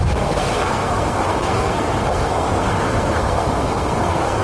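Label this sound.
wind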